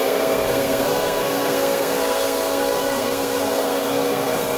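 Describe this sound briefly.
Electric multirotor drone shaped as a bathtub, hovering and flying: its propellers give a steady buzzing hum made of several held tones.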